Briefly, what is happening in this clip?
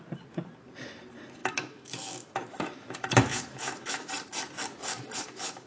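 Hand ratchet with a long extension clicking while it runs the crankcase bolts of a Farmertec 372 chainsaw case down. A few scattered clicks and rubbing come first.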